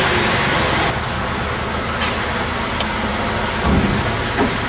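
A vehicle engine running steadily, with a single thump about four seconds in.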